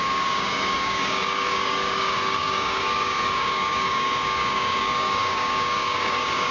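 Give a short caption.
Industrial boiler burner firing: a steady, loud mechanical running noise from its fan and pump, with a constant high whine over it.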